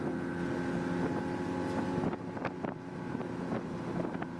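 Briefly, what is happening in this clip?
Ski-Doo snowmobile engine running under way.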